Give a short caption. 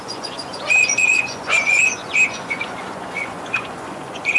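Eurasian teal drakes giving many short, high whistled calls in quick runs, several birds overlapping, over a steady hiss.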